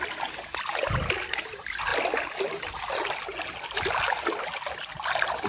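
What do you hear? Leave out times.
Feet wading through shallow water, with uneven splashing and sloshing, and a couple of dull low thumps.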